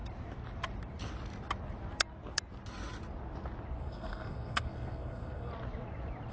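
Outdoor ambience while walking on a gravel path: a steady low rumble with scattered sharp clicks and footsteps, faint bird chirps and distant voices.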